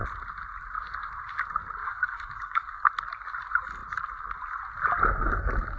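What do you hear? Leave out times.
Underwater sound picked up by a snorkeler's submerged camera: a steady hiss, with muffled low rushes of moving water that come and go.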